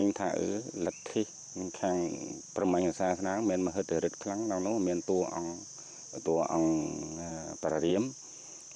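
A man speaking in Khmer, in phrases with short pauses, over a steady high-pitched insect drone that never breaks.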